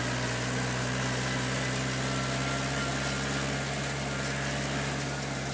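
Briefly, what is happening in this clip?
Mahindra DI diesel tractor engine running steadily as the tractor drives, heard from the driver's seat.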